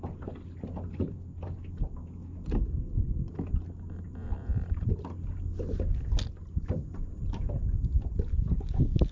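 Irregular knocks, clicks and handling noises in a small fishing boat over a steady low rumble.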